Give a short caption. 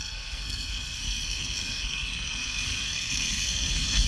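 Zip-line trolley pulleys running fast along the steel cable.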